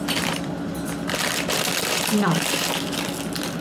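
Plastic snack bag crinkling as it is handled and set down, a rustling that starts about a second in and lasts a couple of seconds.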